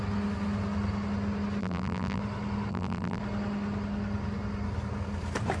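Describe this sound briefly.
Skip loader lorry's diesel engine running steadily with a strong low hum while its arms tip the skip.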